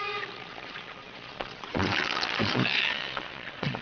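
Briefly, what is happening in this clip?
Oars of a rowing boat dipping and splashing in the water.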